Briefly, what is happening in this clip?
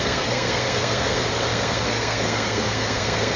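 Cessna 152's four-cylinder Lycoming O-235 engine and two-blade propeller droning steadily in flight, heard from inside the cockpit.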